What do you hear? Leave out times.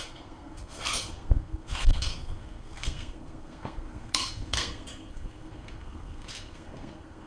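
Metal clicks and clinks from bicycle brake levers and cables being handled on a road bike's drop handlebar.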